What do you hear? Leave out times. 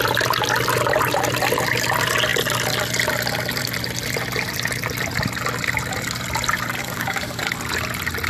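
Lava rock water fountain: a steady trickle of water running from a spout and splashing into a stone basin.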